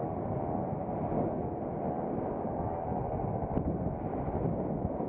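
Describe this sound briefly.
Scooter engine running at riding speed, its note wavering up and down, over steady wind rush on the microphone.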